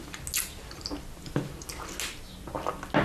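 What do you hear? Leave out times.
A person chewing food, faint.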